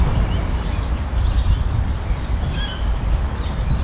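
Birds chirping in short scattered calls over a loud, uneven low rumble.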